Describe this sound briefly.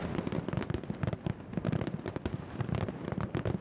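Fireworks going off: a dense, irregular run of bangs and crackles with no let-up.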